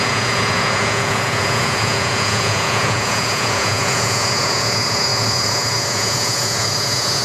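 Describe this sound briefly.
CT-155 Hawk jet trainer's Rolls-Royce Adour turbofan whining at taxi power as the jet rolls past.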